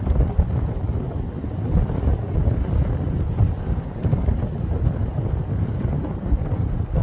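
Strong storm wind battering the microphone: a continuous rough rumble that rises and falls in gusts.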